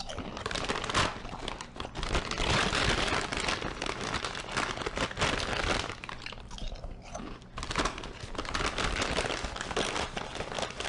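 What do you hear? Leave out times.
Loud, close crunching of snack chips being chewed, mixed with the crinkle of the plastic chip bag as a hand reaches into it, with brief lulls between mouthfuls.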